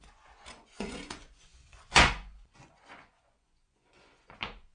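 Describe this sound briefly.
Rusty metal parts and screws of an old filmstrip viewer being handled and set down on a wooden workbench: scattered knocks and clinks.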